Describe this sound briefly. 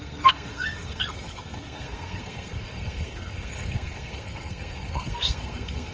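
Water trickling over a low cascade in a small stream, over a steady low rumble, with a few brief high chirps.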